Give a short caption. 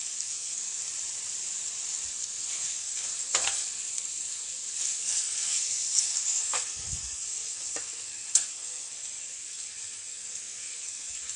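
Egg noodles with prawns and cabbage sizzling in a wok while a metal spatula stirs and tosses them: a steady high sizzle with irregular scrapes and clicks of the spatula against the pan.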